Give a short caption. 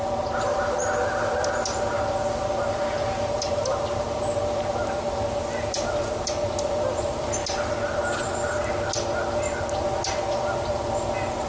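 A flock of geese honking in a continuous distant chorus.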